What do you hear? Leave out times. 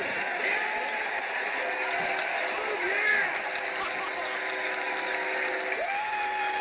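Stadium crowd at a college football game: a steady din of many voices talking and shouting.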